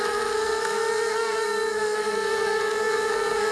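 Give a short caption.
Electric motors and propellers of a small radio-controlled aircraft, heard from its onboard camera.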